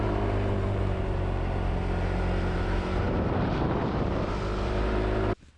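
Scooter engine running steadily while riding up a steep road, with wind rushing over the microphone. The sound cuts off suddenly near the end.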